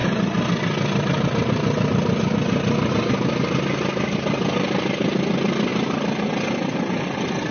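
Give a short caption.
CC201 diesel-electric locomotive hauling a passenger train.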